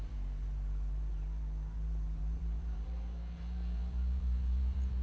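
Harbinger VS18 18-inch powered subwoofer playing a bass frequency sweep at half volume: a deep hum with fainter overtones above it, dipping in loudness about three and a half seconds in before swelling again.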